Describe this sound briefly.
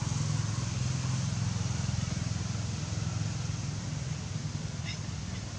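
Steady low outdoor rumble.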